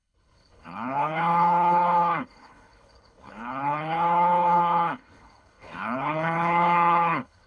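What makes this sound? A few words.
cow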